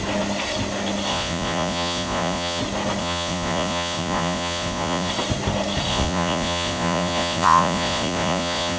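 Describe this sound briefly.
Indesit front-loading washing machine mid-wash.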